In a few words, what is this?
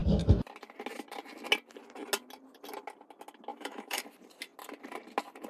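fuel pump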